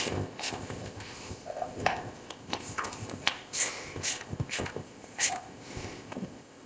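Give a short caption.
Hand ratchet and socket tightening bolts into an engine block: scattered metallic clicks and clinks at an uneven pace.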